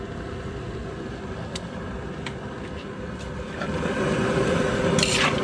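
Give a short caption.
Vegetables frying in a large wok.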